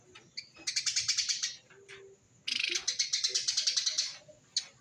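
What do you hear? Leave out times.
Eurasian tree sparrow giving its rapid, dense 'tembakan rapet' chatter.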